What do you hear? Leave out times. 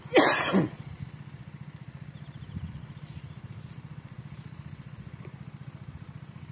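Irrigation water pump's engine running with a steady low drone.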